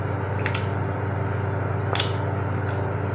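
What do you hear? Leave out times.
A person's mouth making exaggerated chewing movements in imitation of a camel.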